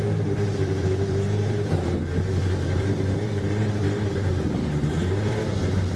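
Two drag-racing cars, one a Honda Civic, running at the start line while they stage. The engines give a steady, loud drone whose pitch wavers slightly.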